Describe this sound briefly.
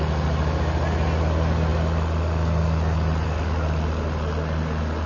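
Two diesel tractors, an HMT 5911 and a Mahindra Arjun 605, pulling hard against each other in a tractor tug-of-war, their engines running under heavy load with a steady low drone.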